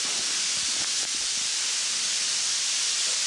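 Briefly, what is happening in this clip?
A steady hiss, strongest in the high range, holding an even level throughout.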